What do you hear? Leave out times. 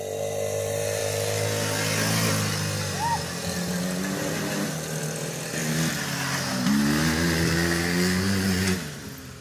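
Small engines of two youth ATVs, a Yamaha Raptor 50 and a Polaris Scrambler 90, revving and accelerating as the quads ride across the yard.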